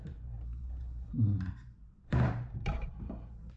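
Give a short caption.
Handling noise from fishing gear.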